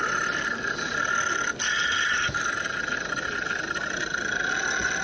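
Steady high-pitched mechanical whine with a hiss, starting and cutting off abruptly, with a brief drop-out about two seconds in.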